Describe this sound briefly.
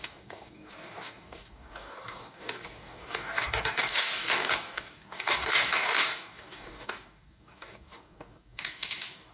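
Plastic toy sniper rifle being handled: scattered clicks and light rattles of its plastic body and parts.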